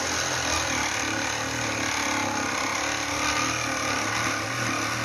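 Cordless reciprocating saw running, its blade cutting through a steel nail: a steady rasp of the blade on metal over the hum of the motor.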